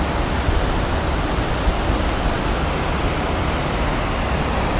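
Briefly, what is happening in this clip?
River water rushing steadily through a narrow rock gorge, an even hiss of flowing water.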